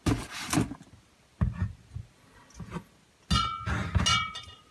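Glass bottles set down on a wooden table, giving two sharp clinks about a second apart that ring briefly. Before them come a few softer knocks and rustles as a cardboard box is moved.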